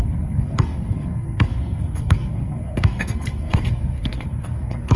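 A basketball being dribbled on a hard court: seven sharp bounces at a steady pace of a little more than one a second, with a longer pause before the last bounce near the end.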